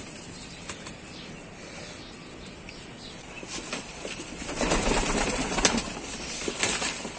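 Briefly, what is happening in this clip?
Domestic pigeons flapping their wings and jostling around a feeding tray as grain is scattered.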